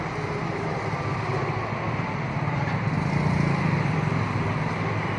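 Steady low hum of vehicle engines running, swelling slightly about three and a half seconds in.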